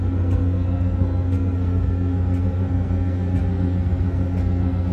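Ferry deck machinery running with a steady low hum, with a sharp tick about once a second.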